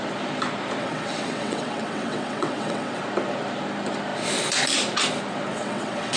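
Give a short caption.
Light metallic clicks and ticks of a precision screwdriver working the tiny screws out of an iPod Touch 4th generation's metal middle plate, scattered and irregular.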